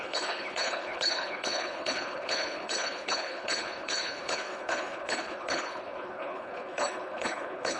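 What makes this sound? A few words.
hammer on anvil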